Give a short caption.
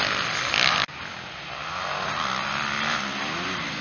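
Motocross dirt bikes racing on the track, engines revving up and down through the gears, the sound swelling and fading as bikes pass.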